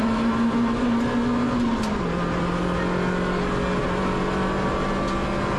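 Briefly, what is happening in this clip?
Rally car engine heard from inside the cockpit, pulling hard at high revs on a tarmac stage.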